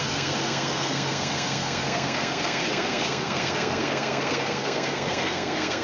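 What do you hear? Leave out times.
Narrow-gauge (600 mm) passenger train rolling past, its wheels clicking over the rail joints.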